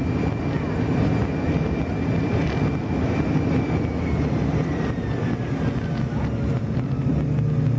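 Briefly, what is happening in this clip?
Cabin noise of a Bombardier CRJ900 after landing, heard from inside: a steady low rumble from the wheels and the rear-mounted General Electric CF34 turbofans.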